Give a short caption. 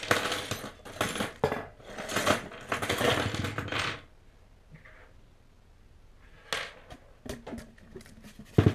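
Packing tape being torn from a cardboard mailing tube.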